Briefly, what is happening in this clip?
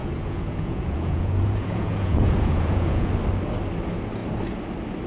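A motor vehicle passing close by.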